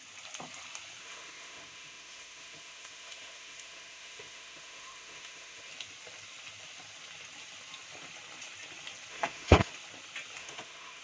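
Sabudana vadas deep-frying in hot oil: a steady sizzle. One sharp knock comes about nine and a half seconds in, with a few lighter clicks near the end.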